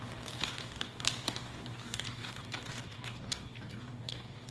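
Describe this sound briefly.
Crunchy tortilla chips being picked off a plate of nachos and chewed: faint, irregular crisp crackles and clicks.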